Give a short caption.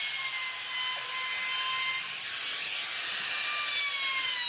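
Makita trim router running at a high whine while cutting along the edge of a wooden tabletop panel.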